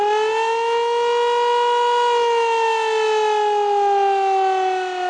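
Loud siren wail of the Greek emergency alarm: it rises in pitch, holds, then slowly falls and cuts off abruptly near the end. A steady beep tone, the Greenland alert, begins at once.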